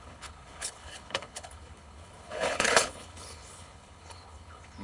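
Spoons clinking on plates while eating: a few sharp light clicks, then one louder, longer clatter about two and a half seconds in.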